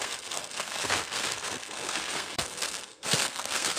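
A plastic courier mailer bag and clear plastic wrapping crinkling and rustling as a parcel is pulled open by hand, with a brief pause about three seconds in.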